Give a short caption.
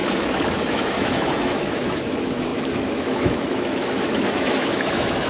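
Steady rush of sea water along the hull of a sailboat under way.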